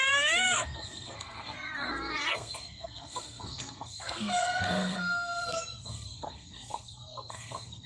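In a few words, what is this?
rooster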